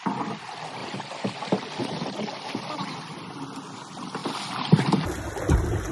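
Shallow creek water rushing and splashing around a jon boat as it is hauled through a rocky riffle, with scattered knocks and bumps. The sharpest knock comes about four and a half seconds in.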